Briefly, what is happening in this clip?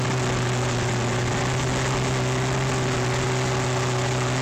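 Boat's outboard motor running steadily, towing an inflatable ringo tube.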